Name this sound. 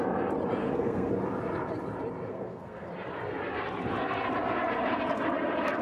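jet aircraft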